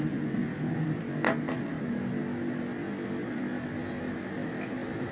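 An engine running steadily with a wavering low hum, and two sharp clicks about one and a half seconds in.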